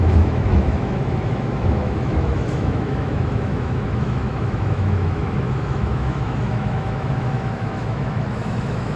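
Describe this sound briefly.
MTR Tsuen Wan Line M-train running on the line: a steady, loud rumble of wheels and running gear with a faint shifting whine.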